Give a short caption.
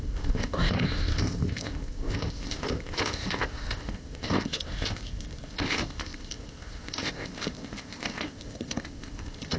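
A freshly landed king mackerel knocking and slapping against a plastic fishing kayak as it is held and unhooked.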